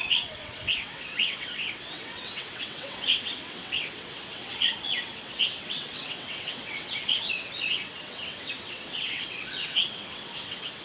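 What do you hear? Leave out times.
Small birds chirping.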